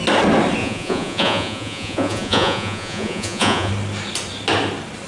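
Gas stove burner knobs turned off one after another, a sharp click about once a second, six in all.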